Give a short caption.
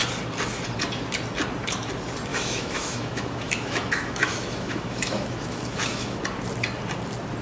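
A person eating by hand and chewing close to the microphone: frequent small mouth clicks and crackles.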